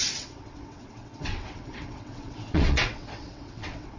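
A room door being swung and banged shut, the loudest sharp knock coming a little under three seconds in with a quick second rattle right after; a softer knock and some rustling come before it.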